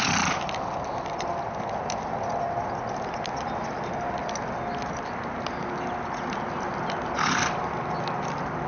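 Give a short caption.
Rocky Mountain Horse gelding's hooves falling on a dirt arena in its four-beat saddle gait, soft footfalls.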